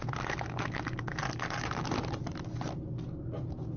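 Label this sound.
card pack wrapper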